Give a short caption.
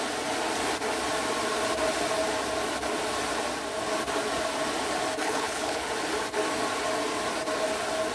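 Drum carder running, its large drum turning at a steady speed.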